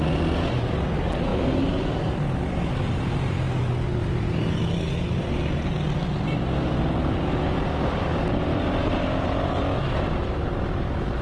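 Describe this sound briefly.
Motorcycle engine running steadily while riding through road traffic, with wind noise on the microphone.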